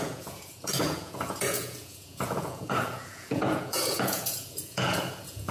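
A metal spoon knocking and scraping against a stainless steel pressure cooker as raw beef is mixed with salt and crushed spices: a string of about eight uneven metallic clinks, each ringing briefly.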